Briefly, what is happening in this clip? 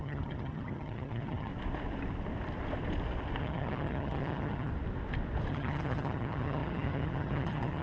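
Mountain bike running fast down a dirt singletrack: wind buffeting the microphone over the rumble of tyres on dirt and leaf litter, with a few scattered clicks and rattles. It grows louder as the speed builds.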